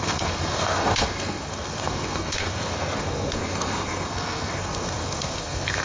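Campfire crackling: irregular sharp pops and snaps over a low steady hiss.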